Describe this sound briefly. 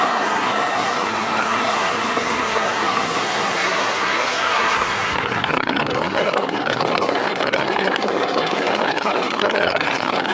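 Inside a car accelerating hard.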